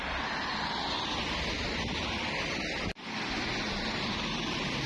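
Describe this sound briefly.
Steady street traffic noise with wind on the microphone.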